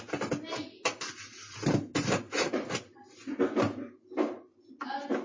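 Plastic filter being pushed and twisted back into the sump of a Hotpoint dishwasher: an irregular series of clicks and knocks.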